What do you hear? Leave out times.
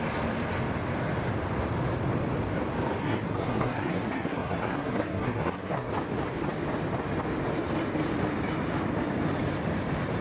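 Freight train rolling past at close range: a steady rumble of cars, with the steel wheels clicking over rail joints.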